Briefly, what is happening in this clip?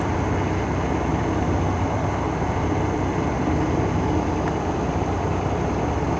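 A truck engine running steadily: an even low rumble with no breaks.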